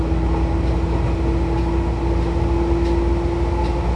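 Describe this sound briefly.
Seibu 2000 series electric train running.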